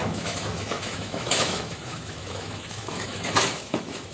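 Diesel engine running steadily at idle while it warms up, with two brief hissing bursts about a second and a half and three and a half seconds in.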